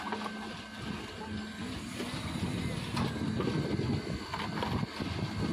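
Engine of a concrete mixer running steadily, with scraping and clinks of a hoe and iron pans as wet concrete is scooped from the mixer's tray.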